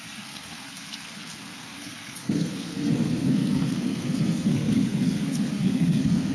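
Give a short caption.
Thunderstorm: rolling thunder rumbles and swells several times over steady rain, dies down.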